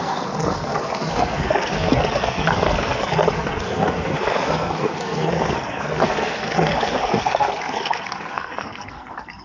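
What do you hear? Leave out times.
Water rushing along the hull of a pedal-driven fishing kayak under way, with a faint regular pulse underneath.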